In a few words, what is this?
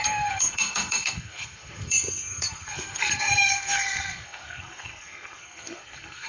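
chicken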